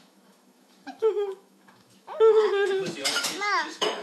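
A young child's wordless, high-pitched vocalising: a short sound about a second in, then a longer drawn-out call whose pitch wavers and falls over the last half. A light clink of cutlery at the start.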